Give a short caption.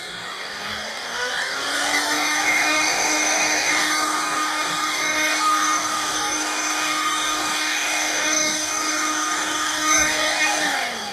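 Scattered light clicks and taps of the oscillating multi-tool being handled in its foam case.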